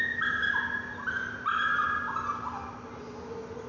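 A small dog whining in high, steady notes that step down in pitch. There are two runs, the second and louder starting after about a second and a half and tailing off about three seconds in.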